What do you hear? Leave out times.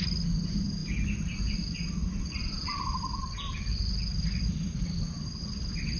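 Tropical wetland-forest ambience: a steady high-pitched insect drone.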